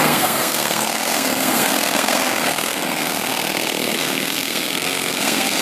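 Quarter midget race cars' small single-cylinder engines buzzing at racing speed around a dirt oval. One car passes close at the start, and the sound eases a little as it pulls away.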